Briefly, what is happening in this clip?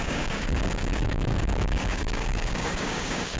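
Small model turbojet engine on a radio-controlled truck running.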